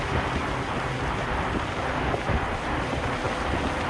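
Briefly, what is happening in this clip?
Wind rush and the single-cylinder engine of a Yamaha R15 V2 motorcycle riding through a road tunnel while slowing down.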